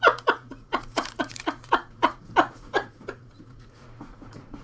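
A person laughing hard in a run of breathy 'ha' bursts, about three a second, dying away a little over three seconds in.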